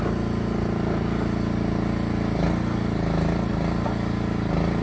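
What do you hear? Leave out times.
Engine of a stand-on wheeled mini skid steer running steadily while the machine drives and works its loader arms.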